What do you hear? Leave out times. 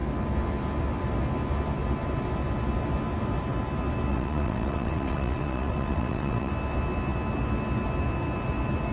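Airbus A320's CFM56-5B turbofan engines at climb thrust heard inside the cabin: a steady, loud rumble and rush with steady high tones over it, the fan's buzzsaw tone.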